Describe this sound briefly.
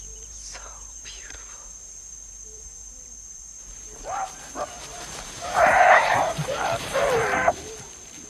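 Jungle ambience.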